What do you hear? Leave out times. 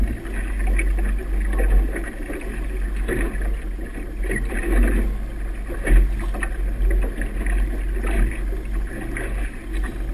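Race committee boat motoring slowly: a low, steady rumble with water churning and splashing in its wake.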